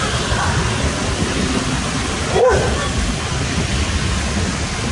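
A dog barks once, a single short bark about two and a half seconds in, over a steady low background rumble.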